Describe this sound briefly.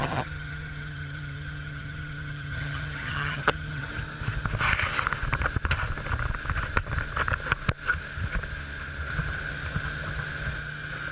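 Ski-Doo snowmobile engine running steadily while the sled rides over snow.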